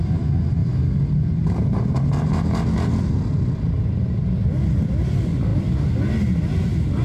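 Motorcycle engine running under way, its pitch rising and falling with the throttle.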